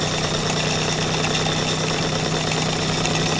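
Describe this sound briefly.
Small live-steam model engines running steadily.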